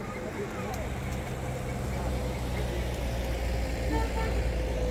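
A motor vehicle's engine running close by, a low steady hum that grows louder after about a second, with people talking around it.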